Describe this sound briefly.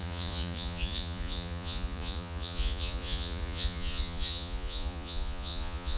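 Diesel railcar approaching.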